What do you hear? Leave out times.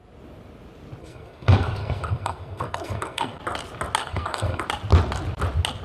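Table tennis rallies: quick runs of sharp clicks as the plastic ball strikes the rackets and the table, cut off abruptly into silence several times between points.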